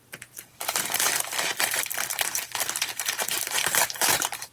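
Packaging being unwrapped by hand, crinkling and rustling in quick irregular crackles from about a second in, loudest near the end.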